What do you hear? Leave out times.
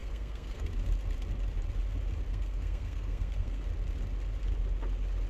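Steady truck-cab driving noise in rain: a low engine and road rumble with the hiss of tyres on wet pavement and rain on the windshield.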